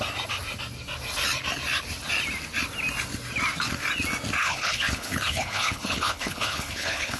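An American Bully dog panting close by in quick, short breaths, with a couple of sharp clicks near the middle.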